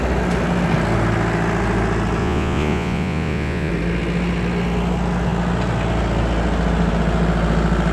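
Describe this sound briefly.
Swaraj tractor's diesel engine running steadily while hauling a trailer loaded with bricks.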